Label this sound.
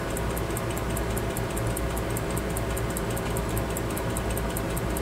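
pocket watch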